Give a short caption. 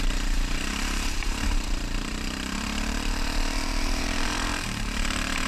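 Dirt bike's engine running close by on a rough trail, its pitch rising and falling as the throttle opens and closes, over a heavy, uneven low rumble from the ride.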